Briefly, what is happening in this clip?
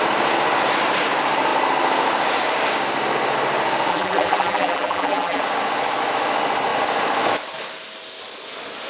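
Automatic vertical form-fill-seal packing machine with a multihead weigher running.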